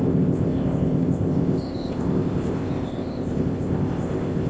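Sea surf washing steadily onto the rocks and shore. Faint high ticks repeat about three times a second, and now and then a short falling high whistle sounds.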